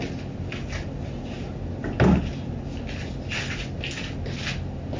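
A single loud thud about two seconds in, followed by a few fainter clicks and rustles of kitchen handling.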